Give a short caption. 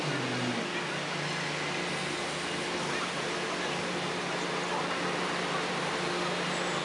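Heavy diesel engine running steadily under a constant wash of construction-site and street noise.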